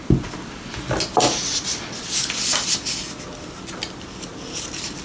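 Paper-craft handling at a table: a few soft knocks about half a second apart as a glue stick is pressed onto the end of a paper strip, then a sharp crackle about one and a half seconds in and a couple of seconds of paper rustling as the strip is bent into a loop.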